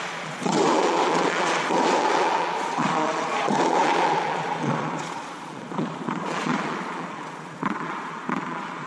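Tennis ball sounds echoing inside an inflated air dome: a few loud, sharp hits with long echoes in the first half, with a steady high tone under them, then lighter taps about a second apart as a ball is bounced on the clay court before a serve.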